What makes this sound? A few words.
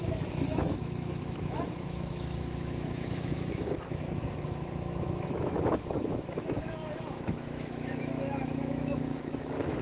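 boat engine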